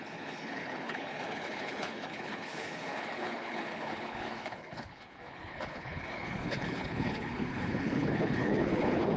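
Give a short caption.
Autocar Xpeditor automated side-loader garbage truck working a cart: the arm's hydraulics and the clatter of the cart being shaken out over the hopper and lowered back to the curb.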